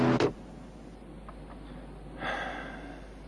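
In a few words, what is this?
telephone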